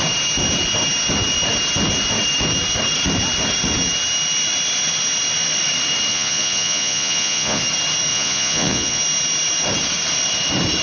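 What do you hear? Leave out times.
Jet engines of two jet-powered train dragsters running at the starting line: a steady, loud roar with a high whine, and an uneven low rumble pulsing through it.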